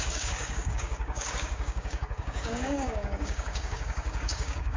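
Bubble wrap and plastic packaging rustling and crinkling as it is pulled off a phone box, with two sharp crackles, over a steady low engine rumble.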